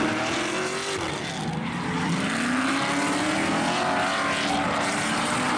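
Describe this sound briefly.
Drift cars sliding through a corner: engines revving up and down at high revs over skidding tyres squealing, across a string of short clips.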